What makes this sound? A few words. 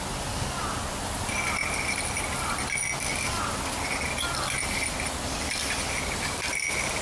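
bell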